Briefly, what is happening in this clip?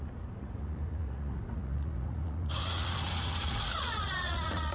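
RIDGID 18V cordless drill/driver driving a long screw through a plastic latch cover into a wooden gate post.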